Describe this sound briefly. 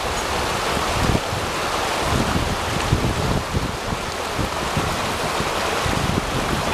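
Glacial meltwater river rushing over rocks in a steady roar, with gusts of wind buffeting the microphone.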